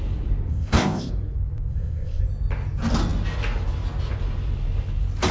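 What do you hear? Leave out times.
Spaceship-interior ambience.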